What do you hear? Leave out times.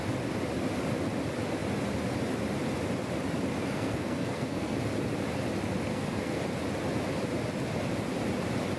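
Mountain stream rushing over boulders: a steady, dense rush of flowing water.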